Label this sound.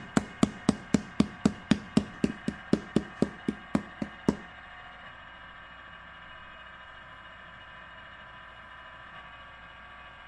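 pottery paddle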